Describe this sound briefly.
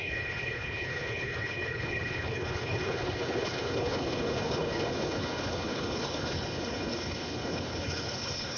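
DJ class diesel-electric locomotive hauling passenger carriages past, with a long steady multi-note horn held over the train's rumble for most of the pass.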